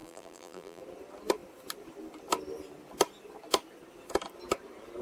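Handling clicks and taps: about seven sharp, separate clicks at uneven intervals from hands working at the opened speaker cabinet.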